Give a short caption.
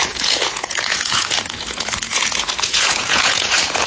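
Foil wrapper of a Pokémon trading-card booster pack crinkling and tearing as it is ripped open by hand, in irregular crackles.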